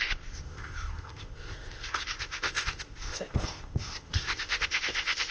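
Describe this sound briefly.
A brush swept rapidly back and forth over embossed cardstock, clearing loose mica powder off heat-set gold stencil paste, a continuous run of quick bristle strokes.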